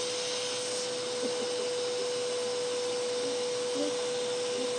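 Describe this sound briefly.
Vacuum cleaner running steadily, a constant hum with an airy hiss of suction at the open end of its hose wand.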